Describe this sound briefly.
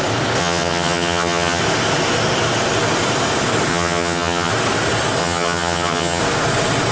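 YDN-85 plastic waste film recycling machine running: a steady, even machinery noise with a faint constant hum, unchanging throughout.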